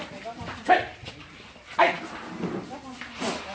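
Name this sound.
barking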